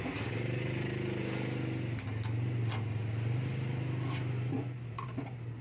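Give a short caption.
Low, steady motor hum running in the background.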